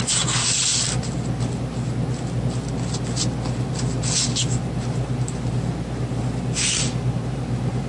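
Small flat paintbrush stroking a wet medium onto paper: faint scratchy brushing, loudest about half a second in, with a few lighter strokes later and one short sharp tap about six and a half seconds in, over a steady low hum.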